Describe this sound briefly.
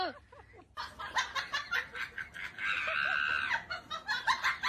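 People laughing and exclaiming in quick bursts.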